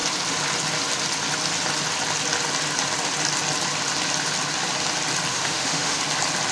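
Fish curry with potatoes sizzling and bubbling steadily in a wide pan on the stove as its thin gravy cooks down.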